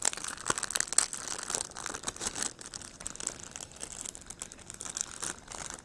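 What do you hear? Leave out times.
Thin clear plastic bag crinkling and crackling as hands open and handle it.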